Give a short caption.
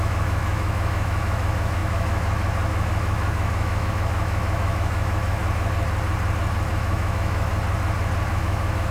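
Diesel pickup engine idling steadily at about 740 rpm, a low even rumble heard from inside the cab.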